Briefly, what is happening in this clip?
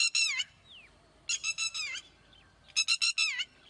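Red-wattled lapwing calling: sharp, loud single notes scattered throughout.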